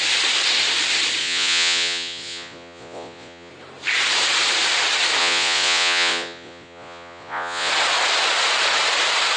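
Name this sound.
paper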